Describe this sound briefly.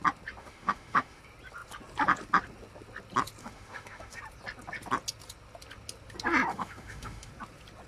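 A flock of domestic ducks, mostly Indian Runners, quacking in many short calls that come in quick runs, with a longer drawn-out call now and then.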